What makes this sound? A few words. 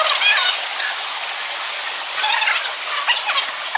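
bird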